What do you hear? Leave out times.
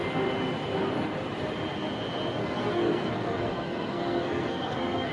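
Jet engines running on an aircraft carrier's flight deck: a steady roar with a high, even turbine whine.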